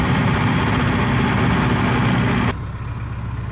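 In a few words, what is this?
tractor engine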